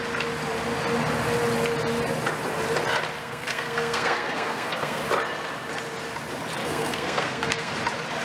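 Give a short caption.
Caterpillar 340F high-reach demolition excavator running under load as its demolition jaw tears and crushes steel roof structure, with scraping, clanking and crashes of falling metal debris.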